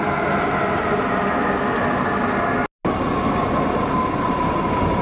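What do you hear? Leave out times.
Fire engine siren winding slowly down in pitch over the rumble of the truck's engine as it pulls out.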